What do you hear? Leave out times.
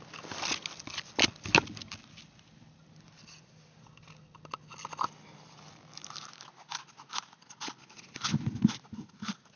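Auger bit turned by hand with a settler's wrench, boring into a small log.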